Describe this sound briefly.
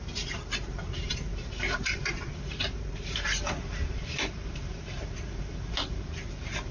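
Tarot and oracle cards being laid down on a table: faint, scattered taps and clicks.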